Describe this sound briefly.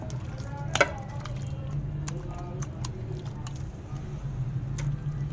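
A hand squishing and rubbing a wet marinade into raw chicken pieces.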